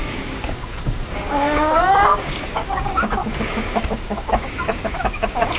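Chickens clucking softly, with one drawn-out call that rises in pitch about one and a half seconds in.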